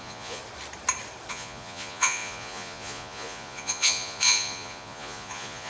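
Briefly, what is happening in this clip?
A few scattered clinks of dishes.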